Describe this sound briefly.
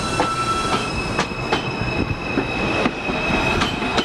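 Bombardier R142 subway train pulling out and gathering speed past the platform. The electric motors' whine climbs in steps, and the wheels click over the rail joints as the cars go by.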